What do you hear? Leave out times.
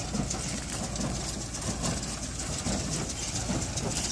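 Tractor-drawn Maschio Pitagora small square baler at work, packing wheat straw into bales, with the baler's machinery and the tractor engine running steadily.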